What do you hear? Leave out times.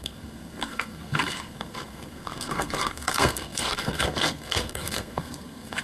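Kitchen knife cutting a raw, skinned chicken into pieces on a plastic cutting board: scattered soft cracks, knocks and tearing as the blade goes through flesh and joints and meets the board.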